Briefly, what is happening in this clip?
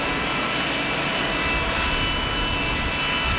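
Boeing 747-8F freighter's four GEnx jet engines running at low thrust as it taxis for departure, a steady whine over jet noise.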